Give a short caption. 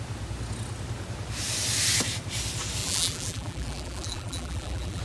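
Domestic cat purring, a steady low rumble.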